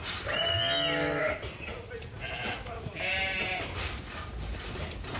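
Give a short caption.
Sheep bleating.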